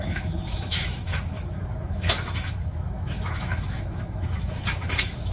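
Pages of a book being turned and handled: several brief papery rustles and flicks, the sharpest about two seconds in, over a steady low hum.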